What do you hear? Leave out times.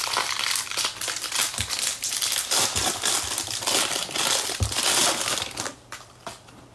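Clear plastic wrapper crinkling and tearing as it is peeled off a stack of trading cards.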